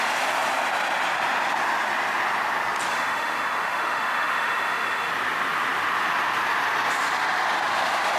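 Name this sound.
traffic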